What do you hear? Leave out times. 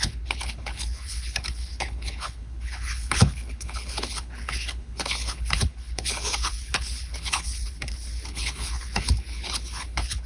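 Pokémon booster packs and trading cards being handled quietly: foil wrappers crinkling and tearing and cards sliding against each other, a string of small irregular scrapes and ticks.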